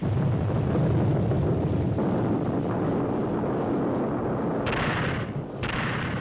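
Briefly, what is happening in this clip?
Salvos from a frigate's Limbo anti-submarine mortar.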